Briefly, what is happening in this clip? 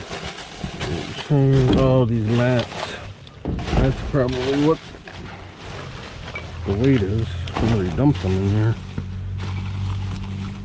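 Plastic trash bags rustling and crinkling as gloved hands dig through dumpster garbage, with a person's voice at intervals.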